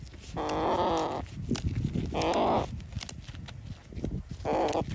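A hen being held for wing clipping squawks three times in protest, each call under a second long, with a few sharp clicks in between.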